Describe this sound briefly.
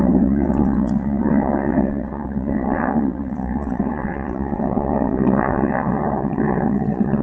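Helicopter flying overhead: a steady low hum of engine and rotor that swells and fades slightly.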